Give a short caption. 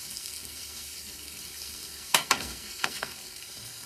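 Lamb cutlets sizzling steadily in hot olive oil in a frying pan. A few sharp clinks of a utensil against the pan cut through.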